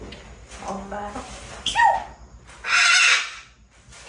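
African grey parrot vocalising: soft voice-like mumbling about a second in, a short loud sliding whistle-like call at about two seconds, then a loud harsh squawk lasting under a second near three seconds.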